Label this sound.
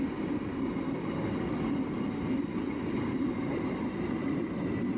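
train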